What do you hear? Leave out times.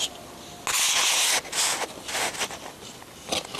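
Clear plastic blister packaging crinkling and crackling as it is handled and pulled apart to free a model locomotive.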